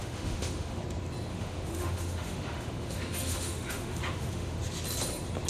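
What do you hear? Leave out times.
Dog whimpering and giving small yips while jumping up and tugging at a toy.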